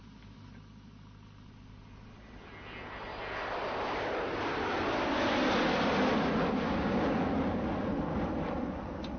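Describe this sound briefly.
JCB 3DX backhoe loader's diesel engine running while it digs and loads mud.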